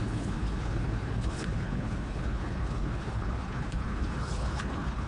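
A steady low rumble runs throughout, with a few light clicks as a hard card works tint film against the inside of the windshield glass. A steady higher hum comes in a little past halfway.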